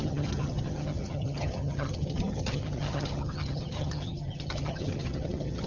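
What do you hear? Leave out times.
A corgi and a Labrador moving and sniffing close to the phone.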